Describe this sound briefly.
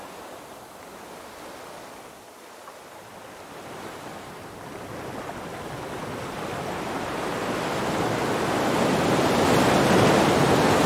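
Ocean surf on a beach.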